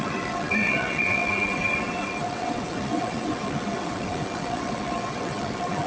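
Loud, steady mechanical background noise with a constant hum, and a high whining tone from about half a second in that fades out a couple of seconds later.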